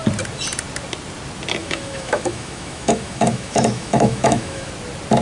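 Light taps and knocks in a bamboo bird cage housing a puter (ringneck dove). A few come scattered at first, then a quick run of about half a dozen past the middle and one more near the end.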